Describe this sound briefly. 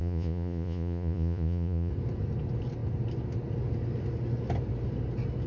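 Steady engine drone and road noise of a vehicle cruising at an even speed, heard from inside the cab.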